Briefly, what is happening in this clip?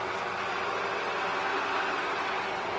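A knock.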